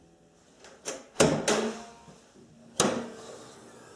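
Sharp clunks from the 2006 Acura TL's hood being opened and raised: a loud one about one and a half seconds in and another near three seconds, each trailing off, with lighter knocks around the first.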